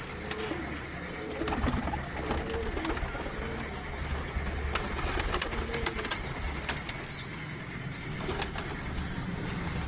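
Several domestic Girebaaz pigeons cooing in a loft, call after call overlapping for most of the stretch and thinning out towards the end, with scattered sharp clicks.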